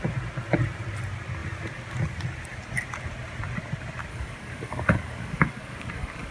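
Corgi puppy and miniature dachshund puppy play-biting on a carpet: faint, irregular clicks and rustles, with two sharper clicks a little past four and a half seconds in.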